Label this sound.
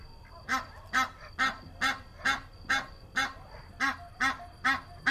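duck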